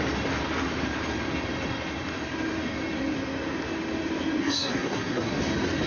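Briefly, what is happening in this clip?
Canadian Pacific freight train of covered hopper cars rolling past close by, a steady loud rumble of steel wheels on the rails, with a few brief high wheel squeals.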